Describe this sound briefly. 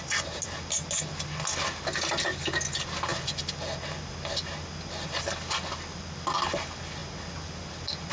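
Small mosaic floor tiles clicking and scraping as they are nudged into line by hand and with a small pointed tool, in irregular light taps.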